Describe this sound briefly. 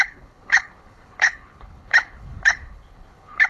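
Junglefowl hen lure call.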